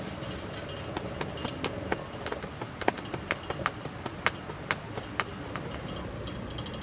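Fire in a small camping stove crackling, with irregular sharp pops bunched in the middle, over a low steady background hum.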